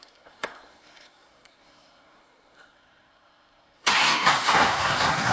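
A couple of clicks, then the 2005 Harley-Davidson Ultra Classic's Twin Cam 88 V-twin fires up suddenly about three and a half seconds in. It runs loud and steady through Vance & Hines aftermarket pipes.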